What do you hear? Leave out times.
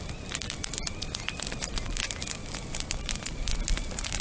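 Wood fire of burning twigs crackling, with irregular sharp pops and snaps over a low steady rumble of flame.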